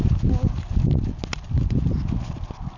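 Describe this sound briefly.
Horses walking on a dry dirt and grass trail: low thudding hoofbeats throughout.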